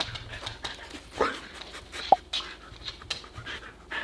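Husky panting and sniffing in short, quick breaths while nosing around for a hidden scent bag, with a single sharp click a little past two seconds in.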